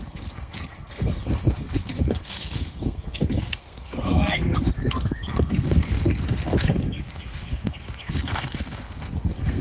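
A dog's paws thudding irregularly on turf as it gallops, over a low rumble. A brief wavering, voice-like sound comes about four and a half seconds in.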